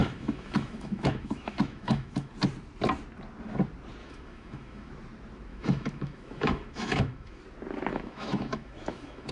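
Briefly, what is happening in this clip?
A CAE short-throw shifter in a Mitsubishi Lancer Evolution being worked through the gates by hand.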